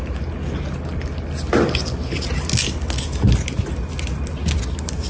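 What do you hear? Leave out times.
A cat eating eagerly.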